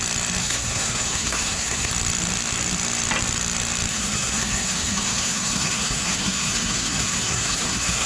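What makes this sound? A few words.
machine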